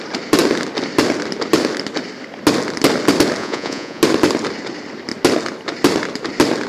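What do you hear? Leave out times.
A fireworks display with shells bursting in quick succession: a dense, loud run of bangs and crackles that goes on without a pause.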